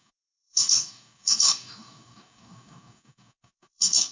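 Sharp clicks from a computer in three quick pairs: one pair about a second in, another half a second later, and a third near the end.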